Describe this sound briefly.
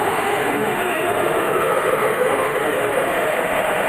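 Steady engine-like idling noise from a radio-controlled model truck.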